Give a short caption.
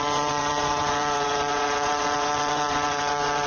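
Large 070-type two-stroke chainsaw ripping lengthwise through a hard acacia mangium log at full throttle.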